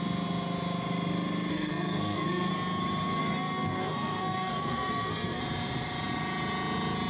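Steady mechanical whirring with constant high whining tones: a brushless motor spinning a 3D-printed electromagnetic generator, which drives a Hatari electric stand fan running at speed.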